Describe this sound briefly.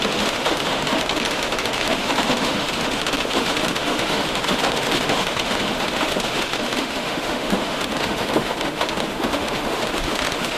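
Steady rain on a window pane: an even hiss with many small drops tapping on the glass, holding steady throughout.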